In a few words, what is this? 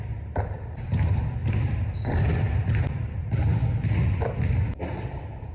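basketball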